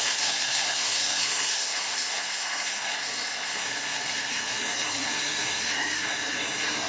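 Thermomix food processor grating chunks of hard parmesan cheese at high speed: a loud, steady grinding whir of blade and motor that winds down in pitch and stops near the end.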